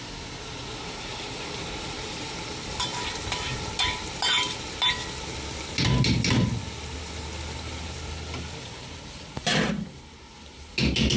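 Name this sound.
dishes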